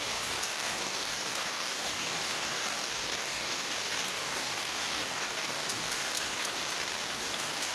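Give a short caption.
A steady, even rushing hiss throughout, with a few faint clicks.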